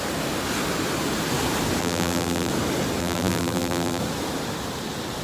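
Sea surf: waves breaking and washing up a beach as a steady rushing wash that swells a little louder through the middle and then eases.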